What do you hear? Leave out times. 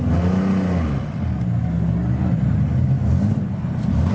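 Engines of several demolition-derby minivans running together, revving up and down.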